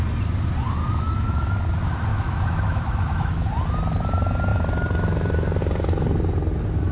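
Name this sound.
siren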